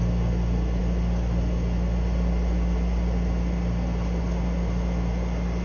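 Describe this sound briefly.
Steady low mechanical hum of room machinery.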